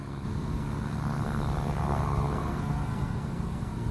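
Small single-cylinder minibike engine running at road speed, with wind rushing past the helmet-mounted microphone; the engine note rises a little about a second in and eases back down after the middle.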